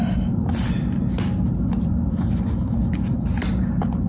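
Paper trading cards being flipped through by hand: faint sliding and rubbing of card stock against card stock, with two sharp ticks about one and a half seconds in and near the end. A low steady hum sits underneath.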